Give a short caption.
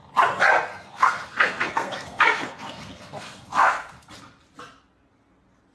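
A corgi barking.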